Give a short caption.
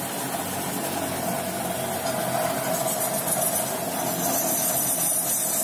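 Wood lathe running steadily with a large turned wooden bottle spinning on it, giving a constant motor hum.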